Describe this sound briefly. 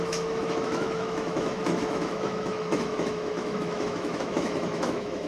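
Kintetsu electric train running at speed, heard from inside the front cab.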